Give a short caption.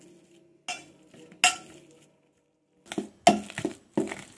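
Perforated steel potato masher mashing boiled potatoes in a stainless steel bowl, its head knocking and clinking against the bowl about a dozen times at uneven intervals.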